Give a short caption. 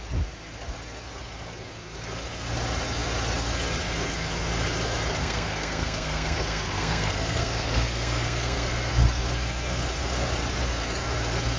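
A vehicle's engine running as it drives along a rough dirt track.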